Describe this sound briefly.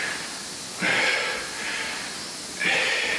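A man breathing hard during exercise.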